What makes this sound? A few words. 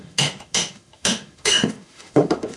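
hammer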